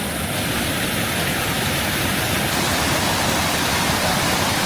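Steady rushing hiss of rain, swelling over the first couple of seconds and then holding even.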